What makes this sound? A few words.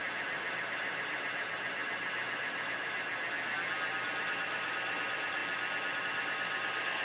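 wood lathe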